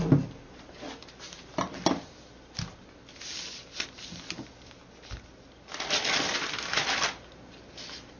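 Paper pattern pieces rustling against linen fabric on a cutting table as they are handled, with a few short knocks from round pattern weights being set down on them. The longest rustle comes about five and a half seconds in.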